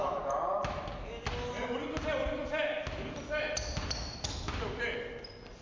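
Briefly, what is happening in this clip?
A basketball bouncing on a hardwood gym floor as it is dribbled.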